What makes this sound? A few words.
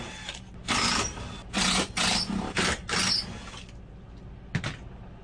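power drill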